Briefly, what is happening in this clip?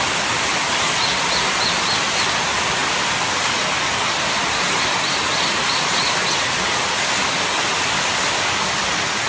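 Mountain stream just above a waterfall, rushing steadily over flat rock ledges as a constant even hiss of water.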